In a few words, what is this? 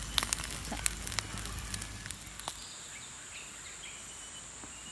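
campfire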